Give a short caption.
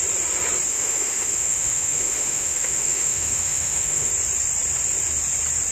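Insect chorus: a steady high-pitched drone that holds unbroken throughout.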